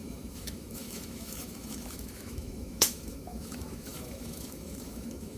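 Food-preparation handling sounds: wet whole fish being lifted by a plastic-gloved hand and dropped into a simmering stew pot while squash is peeled with a knife, with faint clicks over a low steady rumble and one sharp click about two and a half seconds in.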